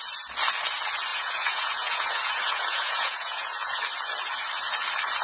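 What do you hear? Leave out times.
Seasoned chicken pieces frying in olive oil in a stainless steel pot: a steady sizzle with faint crackling.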